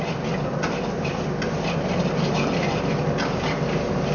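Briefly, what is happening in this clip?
Metal ladle stirring and tossing meat as it sizzles and fries in a steel pan over a gas flame, with frequent clinks and scrapes of the ladle against the pan over a steady low roar.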